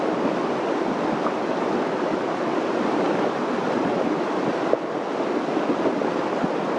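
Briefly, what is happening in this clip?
Steady rush of running water, even and unbroken, with a couple of faint clicks.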